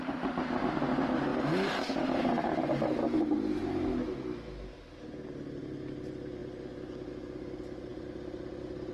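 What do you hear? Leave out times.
Tuned BMW X3 M's twin-turbo S58 straight-six accelerating hard in several runs, its pitch climbing and dropping back at each gear change.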